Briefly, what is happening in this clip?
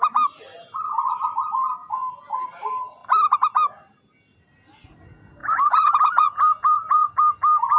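Zebra dove (perkutut) singing.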